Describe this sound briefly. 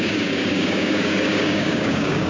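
A pack of motocross bikes on a race start, many engines running hard together in one loud, steady blare.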